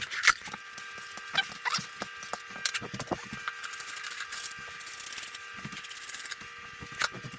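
Hands working a bee pollen patty between sheets of waxed paper: scattered crinkles, taps and clicks at irregular intervals. A faint steady hum runs underneath.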